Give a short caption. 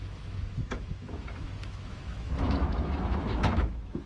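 Slide-out cooler seat being pulled out from under a boat's leaning post: a few sharp clicks.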